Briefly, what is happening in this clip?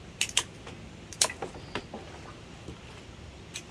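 Pruning shears snipping hydrangea stems into cuttings.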